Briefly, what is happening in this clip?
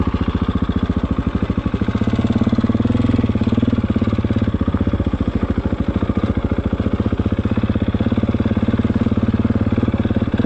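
KTM motorcycle engine running at steady revs.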